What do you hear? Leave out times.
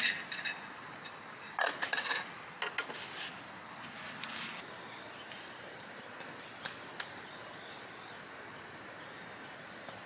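Steady, high-pitched chorus of insects.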